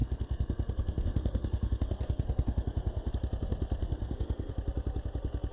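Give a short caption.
SSR 125 pit bike's small single-cylinder four-stroke engine running steadily at idle, a rapid even pulsing of the exhaust.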